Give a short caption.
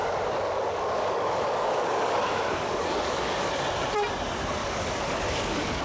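Trains passing on the line with a loud rumble of wheels on rails.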